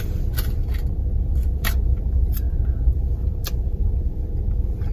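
Sharp little clicks from eating with a clear plastic fork, about five spread over the stretch, over a low steady rumble in a car cabin.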